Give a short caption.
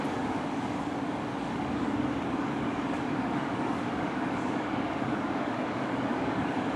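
Steady street traffic.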